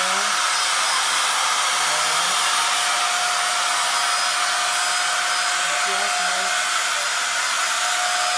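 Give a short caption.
Two Kitfort upright stick vacuum cleaners (KT-535 and KT-509) running steadily with their carpet brush heads on a rug: an even rush of motor and airflow with a thin high whine over it.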